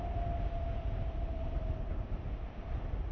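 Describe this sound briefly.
Wind rushing on the microphone and road rumble from a 3,000-watt electric bike in motion.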